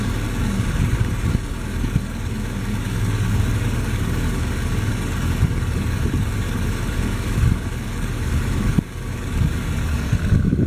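2007 VW Golf 5 GT's 1.4 TSI (BLG) four-cylinder petrol engine idling steadily, heard from above the open engine bay during an engine test.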